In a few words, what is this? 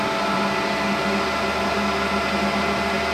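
inducer motor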